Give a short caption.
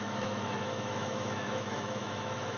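Tractor's diesel engine running steadily under load as it pulls a field cultivator through the soil, heard from inside the cab.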